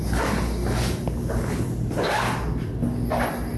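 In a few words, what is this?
footsteps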